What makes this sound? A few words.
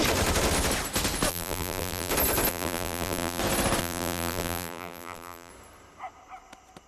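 gunfire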